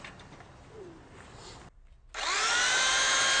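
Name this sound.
jigsaw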